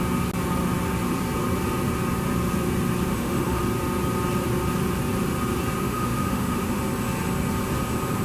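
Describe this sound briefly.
Mori Seiki NT6600 CNC turning center running with a steady mechanical hum and several held tones, and a faint high whistle that comes and goes.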